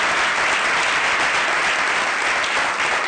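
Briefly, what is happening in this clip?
Audience applauding.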